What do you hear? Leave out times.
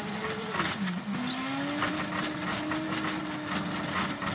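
Yutong ZK6831HGA city bus engine heard from the driver's seat while the bus is under way and picking up speed: the engine note climbs and falls several times, dipping sharply now and then, with a higher whine rising along with it over steady road and tyre noise.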